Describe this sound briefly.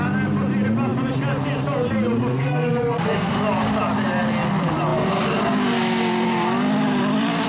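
Several bilcross racing cars' engines revving hard at once, their notes rising and falling through gear changes as the pack drives flat out around the track.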